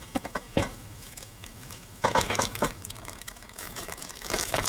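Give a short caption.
Cellophane box wrap and a foil trading-card pack crinkling and tearing as they are pulled open by hand, in short bursts with quiet gaps between.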